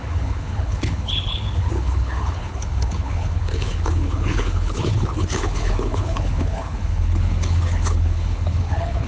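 Handling noise from gloved hands working a canvas-and-leather messenger bag and its zipper: light rustling and scattered small clicks, with one sharp click about half a second in, over a low steady hum.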